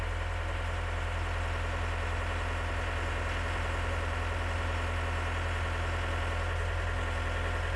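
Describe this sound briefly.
Everun ERS45 skid steer loader's four-cylinder Yanmar 4TNV94 diesel engine running steadily.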